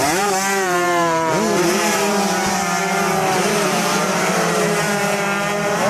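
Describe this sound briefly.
A pack of two-stroke underbone race motorcycles, Yamaha F1ZRs bored out to 130 cc, passes at racing revs.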